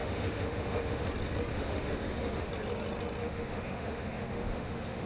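A vehicle engine idling steadily, a constant low rumble.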